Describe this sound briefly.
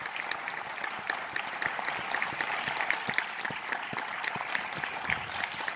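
An audience applauding, a dense steady clapping that holds at an even level throughout.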